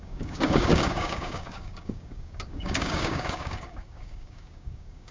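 A 1985 Briggs & Stratton single-cylinder push-mower engine pulled over twice on its recoil starter cord, each pull about a second long, turning over without starting. It is a cold start: the engine has not been run for a year.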